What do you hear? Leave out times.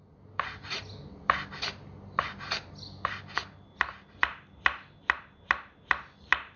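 Chef's knife slicing button mushrooms on a wooden cutting board.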